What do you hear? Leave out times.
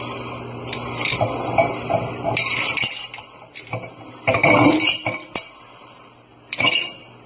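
Small round candies rattling and clinking in clear tumblers, with the cups knocking against a stainless steel sink: scattered sharp clinks and clusters of rattles separated by short quiet gaps.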